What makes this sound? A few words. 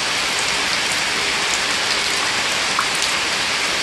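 rain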